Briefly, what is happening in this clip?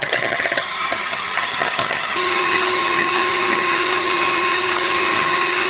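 Electric hand mixer beating egg whites and sugar in a glass bowl.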